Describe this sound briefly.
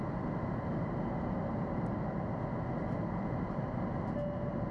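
Steady cabin drone inside a Boeing 767-400ER: engine and airflow noise, with a faint steady whine on top.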